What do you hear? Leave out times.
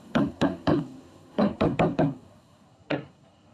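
Hammer blows driving wooden tenoned legs into the mortises of a round wooden hub, in quick runs of four to six knocks with short pauses. The later runs sound brighter.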